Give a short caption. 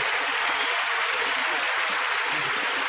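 Audience applauding steadily, a dense, even wash of clapping.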